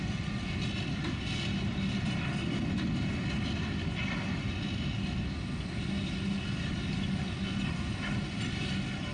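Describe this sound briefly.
Aberdeen and Rockfish Railroad freight train of covered hopper and tank cars rolling slowly past: a steady low rumble of wheels on rail, with scattered clicks and faint high ringing tones.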